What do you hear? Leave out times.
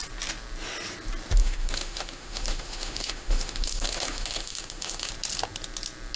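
Foil trading-card booster packs being torn open and crinkled, with cards being handled: irregular crackling and rustling.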